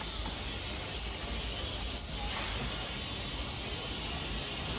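BR Standard Class 9F 2-10-0 steam locomotive and its train moving slowly along the platform. A steady high-pitched squeal sits over a low rumble.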